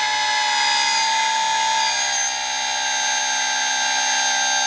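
Electric motor-driven oil pump of a homemade jet engine's oil system running with a steady, many-toned whine. One tone near 1 kHz swells briefly about a second in, while air pressure is dialed in to raise the oil pressure.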